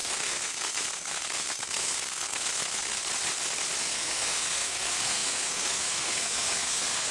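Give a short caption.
Pyro Planet White Noise 500-gram firework fountain firing: a dense, continuous crackle over a steady rush of sparks, loud and unbroken throughout.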